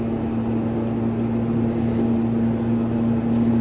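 ThyssenKrupp hydraulic elevator running during a ride, a steady low hum with two steady tones; the higher tone cuts off near the end.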